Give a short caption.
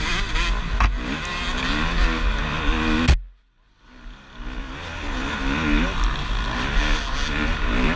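Dirt bike engine revving up and down continuously as the rider climbs through the gears and backs off over rough trail, with other bikes running close ahead.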